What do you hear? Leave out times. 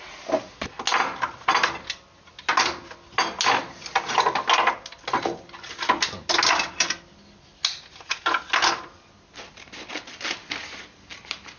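Small hard tools and parts clicking, clinking and knocking against a workbench and metal vise during hand work on a wooden handle.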